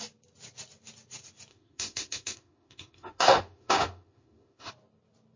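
Cocoa powder and flour being rubbed by hand through a fine wire-mesh sieve: a quick series of short scraping strokes, about three or four a second, getting louder. The two loudest strokes come a little past halfway, and one more follows near the end.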